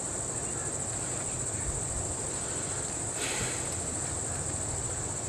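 Insects droning in a steady, high-pitched chorus, with a brief burst of noise a little past halfway.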